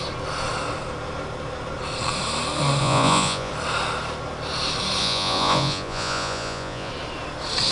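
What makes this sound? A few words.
snoring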